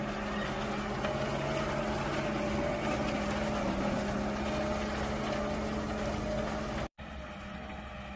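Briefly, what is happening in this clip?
Diesel engine of an Ajax Argo 2000 self-loading concrete mixer running steadily under load as the machine moves about.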